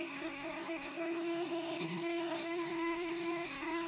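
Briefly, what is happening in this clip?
Electric angle grinder running steadily as the cutting head of a homemade wheeled grass cutter while it is pushed through grass: a constant whine at one steady pitch with a high hiss.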